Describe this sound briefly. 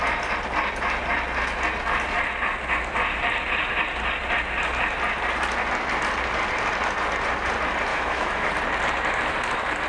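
Lionel O-gauge model train, a Pere Marquette 1225 steam locomotive pulling a string of cars on plastic-based track, running past with a rhythmic clatter of wheels over the rail joints and a steady low hum.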